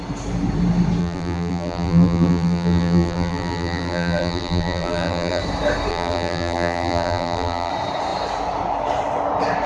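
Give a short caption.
Interior sound of an SMRT C751B metro train running through a tunnel: a continuous rumble of wheels on rail.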